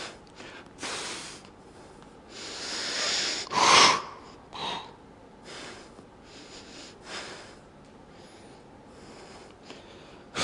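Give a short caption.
A man breathing hard through his nose and mouth while flexing muscle poses: a run of short sniffs and snorting exhales.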